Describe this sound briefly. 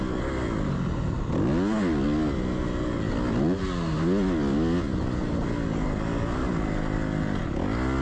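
Dirt bike engine revving up and backing off over and over, its pitch climbing and dropping many times, heard from on the bike while riding.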